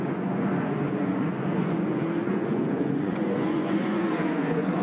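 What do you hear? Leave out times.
A field of winged sprint cars racing on a dirt oval, their V8 engines loud and continuous, the pitch rising and falling as the cars power through the corners.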